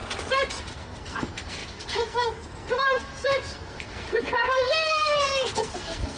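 A woman's high-pitched calls, not clear words: a few short ones, then one long call falling in pitch about four and a half seconds in.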